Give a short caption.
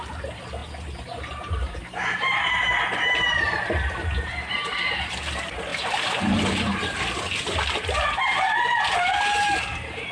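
Roosters crowing.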